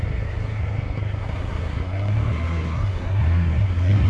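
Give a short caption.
Can-Am Spyder three-wheeled motorcycle engine running at idle.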